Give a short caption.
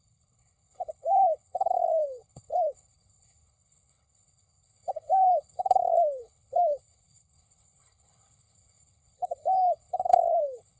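Spotted dove (tekukur) cooing.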